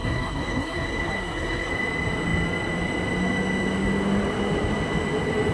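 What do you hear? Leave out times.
Southeastern Class 375 Electrostar electric multiple units running through the station with wheel-on-rail rolling noise.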